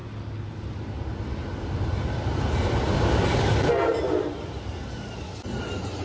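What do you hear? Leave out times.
Amtrak passenger train led by a GE Genesis diesel locomotive passing at speed.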